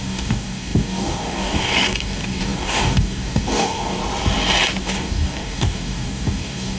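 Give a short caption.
Plastic knife slicing through molded kinetic sand: a series of short, soft, gritty scraping strokes.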